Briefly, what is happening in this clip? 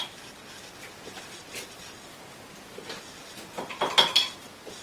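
Clinks and clatter of hard painting tools being handled at a work table.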